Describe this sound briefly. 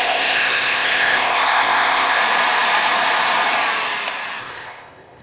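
Heat gun blowing hot air to shrink heat-shrink tubing over a receiver.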